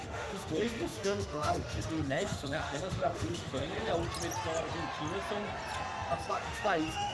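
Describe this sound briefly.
Futsal ball being kicked and bouncing on an indoor court, with players' voices calling out, echoing in a large hall.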